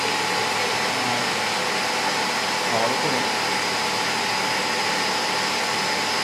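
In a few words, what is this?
electric motor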